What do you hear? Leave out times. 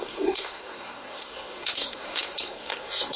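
Hands tearing and pulling apart fried rat meat over a steel basin.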